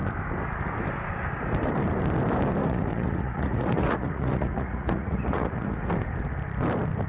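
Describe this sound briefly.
Motorcycle under way.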